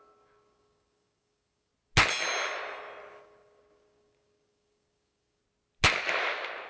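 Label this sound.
revolver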